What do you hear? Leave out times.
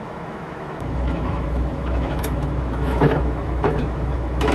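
Hands working a spoon of filling into bread rolls on a metal baking tray and scattering shredded cheese over them: a few short bursts of rustling and scraping over a steady low hum.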